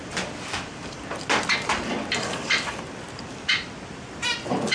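Small pet finches calling in their cage: a string of short, separate chirps at irregular intervals, coming thicker in the last couple of seconds.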